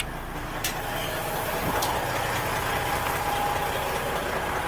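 Semi truck's diesel engine idling steadily, with a thin steady whine joining about two seconds in.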